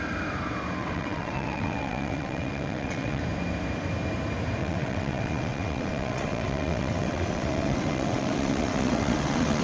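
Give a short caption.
ČD class 380 (Škoda 109E) electric locomotive moving slowly on a shunting run, its steady hum and rolling noise growing louder as it draws close and passes.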